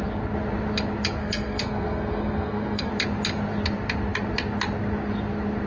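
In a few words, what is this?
pliers tapping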